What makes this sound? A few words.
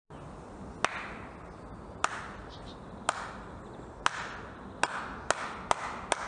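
hand clapping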